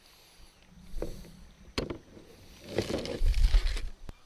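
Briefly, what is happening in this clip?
Plastic sit-on-top kayak being handled on the water: a few sharp knocks of the paddle against the hull as it is laid down.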